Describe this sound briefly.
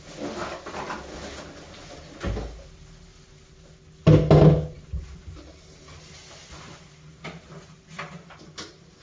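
Apple juice pouring from two cartons and splashing into a stainless steel fermenter.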